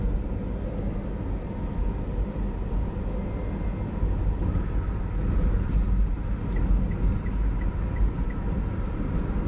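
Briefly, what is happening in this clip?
Steady low road and engine rumble of a car cruising at highway speed, heard from inside the cabin.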